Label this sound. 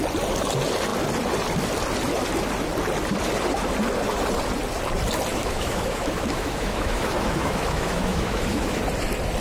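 sea water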